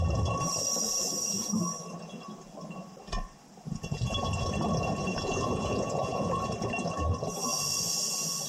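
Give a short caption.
Scuba diver breathing through a regulator, two breaths.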